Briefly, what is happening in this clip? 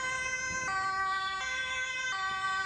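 Two-tone sirens of Dutch police vehicles, switching between a high and a low note, with more than one siren sounding at once out of step. They grow louder as the vehicles approach.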